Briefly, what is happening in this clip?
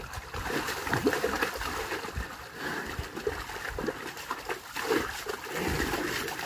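Carabao and wooden plow wading through a flooded rice paddy: continuous, irregular splashing and sloshing of muddy water as hooves and plow churn the mud.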